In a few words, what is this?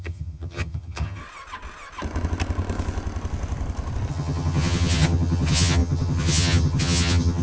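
ATV engine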